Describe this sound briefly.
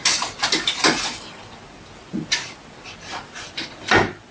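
Kittens scampering and playing with toys.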